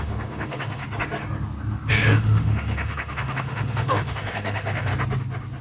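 A large Nordic Timber dog panting softly with its mouth open.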